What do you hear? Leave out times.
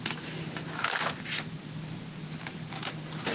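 Pages of a handmade paper junk journal being turned by hand: several short rustles and flaps of paper and cardstock on the binder rings.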